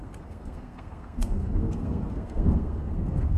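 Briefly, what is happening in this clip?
Wood fire burning in a fireplace.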